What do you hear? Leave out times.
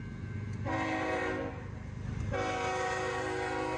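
BNSF diesel locomotive's multi-tone air horn sounding for a street crossing.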